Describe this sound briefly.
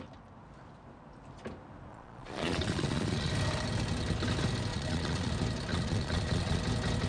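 Brough Superior SS80 side-valve V-twin being kick-started: a few sharp kicks.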